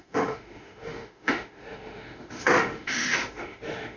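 A plastic toy scoop knocking and clattering against a wooden desk and a holder fixed to it: several separate knocks, the loudest about two and a half seconds in.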